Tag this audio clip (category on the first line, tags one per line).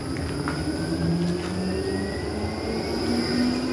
Sound effects > Vehicles
tram
transportation
vehicle